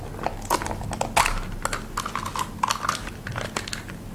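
Foil lid being peeled off a small plastic yogurt cup: a run of irregular small clicks and crinkles as fingernails pick at the lid and the cup.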